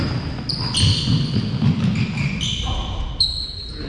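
A basketball being dribbled on a hardwood gym floor, with the players' running footsteps.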